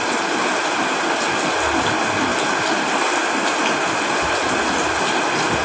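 Steady heavy rain: an even hiss with faint scattered drop ticks.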